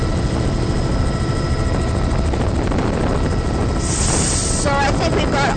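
Helicopter noise: a steady, loud low rumble from the rotor and engine. A short burst of high hiss comes about four seconds in.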